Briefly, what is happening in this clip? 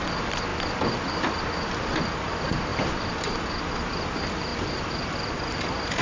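Crickets chirping in a steady, fast pulsing trill over a constant background hum.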